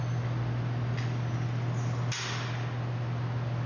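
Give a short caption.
A loud, steady low hum with scattered clicks and clanks from a chain-link kennel gate.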